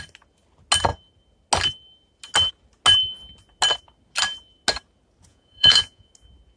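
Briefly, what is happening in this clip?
Axe chopping into a fallen log.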